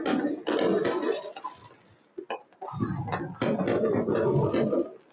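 Fireworks exploding and crackling: a few sharp bangs in quick succession at the start, then a dense run of bangs and crackles from about two and a half seconds in to about five.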